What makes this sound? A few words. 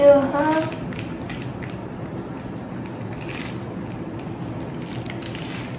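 plastic bag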